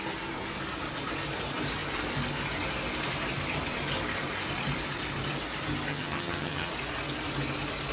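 Bathtub faucet running at full flow, water gushing from the spout into a filling tub: a steady rush of water.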